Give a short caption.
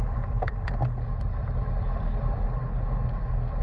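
Wind buffeting the microphone of a camera riding along on a racing bicycle at speed in a pack, with steady tyre and road rumble and occasional sharp clicks.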